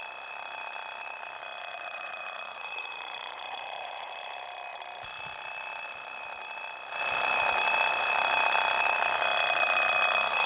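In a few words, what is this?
ringing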